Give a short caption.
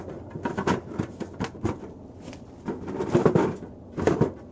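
Thin sheet-metal panels of a folding tent stove being handled and fitted together: scattered clinks, taps and scrapes of metal on metal, with a few louder knocks.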